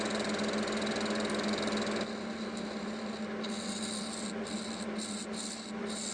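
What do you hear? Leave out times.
Wood lathe running with a steady hum while a turning gouge cuts a spinning epoxy resin blank, scraping and peeling off long shavings.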